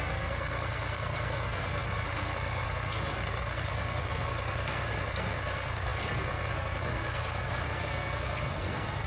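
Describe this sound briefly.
Diesel farm tractor engine running steadily as it drives across a ploughed field towing a trailer.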